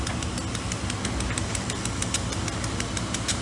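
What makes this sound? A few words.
wheel loader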